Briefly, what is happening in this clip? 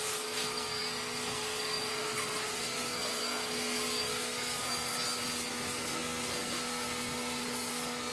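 APR electric jet cleaner (pressure washer) running steadily, its motor humming under the hiss of the water jet spraying a motorcycle clean.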